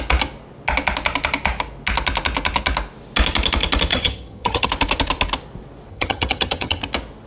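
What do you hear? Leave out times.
Large stabilized keys on a GK61 keyboard with Gateron Optical Yellow switches in a plastic case being pressed in short bursts of clacks, with pauses between them.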